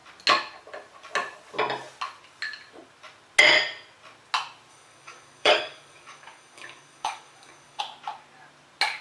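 A spoon clinking and scraping against a glass jar as thick homemade sunscreen cream is stirred and then scooped out into a small glass jar. A series of separate clinks and knocks, the loudest about three seconds in.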